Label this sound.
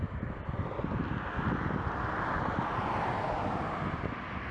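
jet engine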